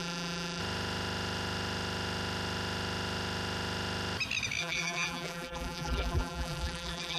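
A steady, unchanging buzz from a stuck, looping audio glitch that lasts about four and a half seconds and cuts off suddenly. Then the outdoor background returns, with birds chirping and a soft knock.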